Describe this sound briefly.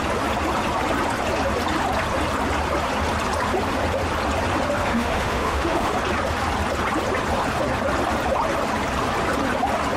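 Fast mountain river rushing over rocks.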